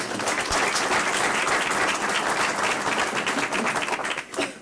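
Audience applauding: many people clapping together, dying away near the end.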